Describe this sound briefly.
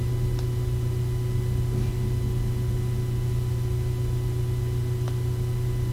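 Steady low hum with a few faint high steady tones over it, broken by a few faint soft clicks.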